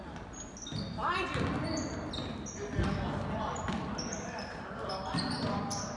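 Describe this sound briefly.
Basketball being dribbled on a hardwood gym floor, with sneakers squeaking and voices echoing in a large hall.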